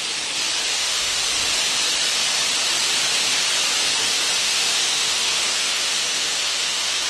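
Steady, even hiss with no bird calls.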